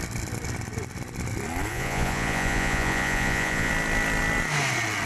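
Maruyama two-stroke brush cutter engine idling, then revved up about two seconds in. It holds at high speed for about two and a half seconds and drops back toward idle near the end.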